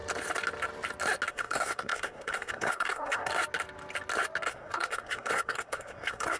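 Wooden boards being set into and clamped in a benchtop pocket-hole jig: a quick, irregular run of small clicks, taps and knocks of wood against the jig's plastic and metal.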